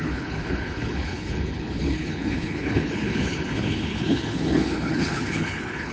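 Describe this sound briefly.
Oil-train tank cars rolling past: a steady rumble of steel wheels on the rails with the clatter of wheel trucks, and faint high wheel squeals now and then.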